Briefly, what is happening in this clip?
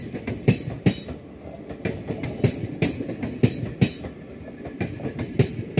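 ICF passenger coaches passing, their wheels clattering over the rail joints in a steady run of clickety-clack beats over a low rumble.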